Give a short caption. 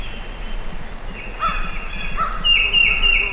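Wild turkey calls from a strutting gobbler's field.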